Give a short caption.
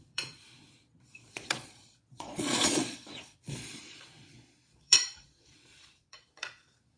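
A fork clinking and scraping on a dinner plate.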